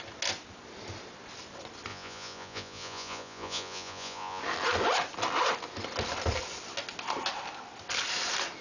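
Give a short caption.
Handling noise from a cardboard box and a fabric carry case being opened by its zipper: irregular bursts of rustling, scraping and zipping.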